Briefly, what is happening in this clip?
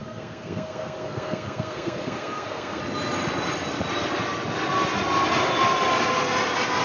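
A passing engine.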